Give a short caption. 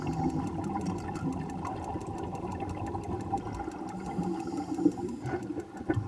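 Scuba regulator exhaust bubbles recorded underwater, a gurgling rush that swells and fades in repeated bursts with the breaths, over a steady tone.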